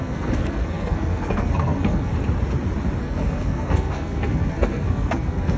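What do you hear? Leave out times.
Train running along the track.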